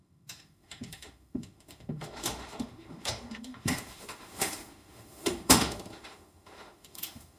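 Keys rattling in a front-door lock, the door unlocked and swung open, then pushed shut with a knock about five seconds in.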